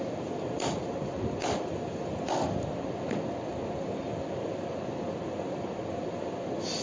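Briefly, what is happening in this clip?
A deck of tarot cards being shuffled by hand.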